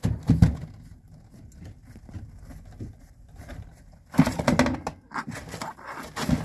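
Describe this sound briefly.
White rabbits scuffling in straw bedding in a cage as a buck mounts a doe: irregular rustling of the straw with a few dull thumps.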